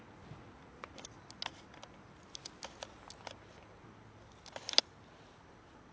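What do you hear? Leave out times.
A cat and a puppy eating dry kibble from a plastic tub: scattered small crunches and clicks.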